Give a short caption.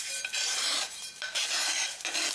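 Quick, irregular scraping and clattering strokes of a knife and hand tools against a thin metal sheet with foam over it, as the sheet is trimmed and worked.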